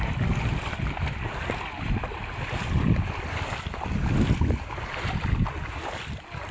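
Wind buffeting the microphone in uneven gusts over a rush of moving river water, with a few faint knocks.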